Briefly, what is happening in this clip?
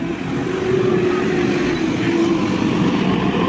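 JCB backhoe loader's diesel engine running hard and revving up and down as the machine digs and pushes earth.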